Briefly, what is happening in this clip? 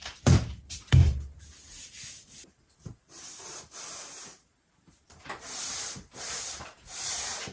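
Wood-look floor planks being laid by hand.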